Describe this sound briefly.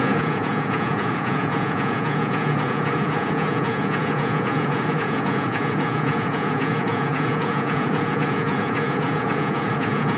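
Laser engraver at work, its head carriage shuttling back and forth in a fast, even rhythm over a steady mechanical drone as it rasters an image line by line.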